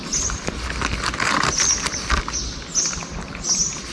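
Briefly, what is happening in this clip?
A cat eating wet food and kibble from a plastic tub: irregular wet chewing, smacking and lapping clicks.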